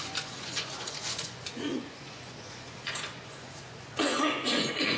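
A man coughing to clear his throat into his hand, close to a lectern microphone: a short run of coughs about four seconds in.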